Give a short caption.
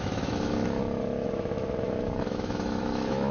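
TM 125 SMR supermoto engine heard from on board.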